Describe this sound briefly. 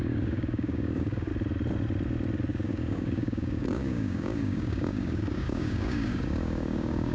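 KTM SX-F motocross bike's four-stroke single-cylinder engine running close up, its revs rising and falling as it is ridden slowly over dirt, with the pitch climbing a few times as the throttle opens.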